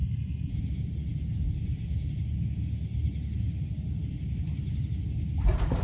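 Steady outdoor night background of chirping insects over a low rumble. Near the end comes a sudden burst of noise with a sharp knock.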